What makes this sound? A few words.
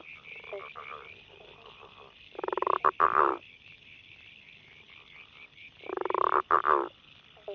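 frog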